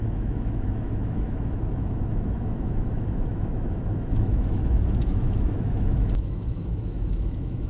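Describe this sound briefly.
Car driving on a wet road, heard from inside the cabin: a steady low engine and road rumble.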